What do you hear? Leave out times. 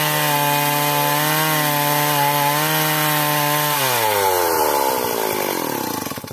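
Stihl chainsaw revving up and held at full throttle, cutting into a tree trunk with a steady engine note.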